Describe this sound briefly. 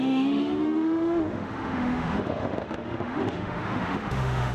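A run of supercar engines revving and accelerating hard, one car after another.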